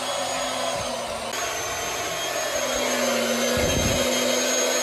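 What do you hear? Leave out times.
Electric pump running steadily as it drains the old water heater's tank.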